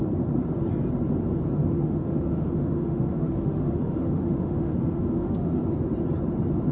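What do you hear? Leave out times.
Boeing 737-700 cabin noise during the approach: a steady low rumble of the CFM56-7B turbofan engines and airflow past the fuselage, with a faint steady whine above it.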